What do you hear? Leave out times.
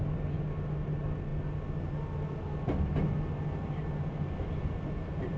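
Hankyu Railway electric train running at steady speed: a steady drone of the running gear with rolling noise, and a few wheel clicks over rail joints.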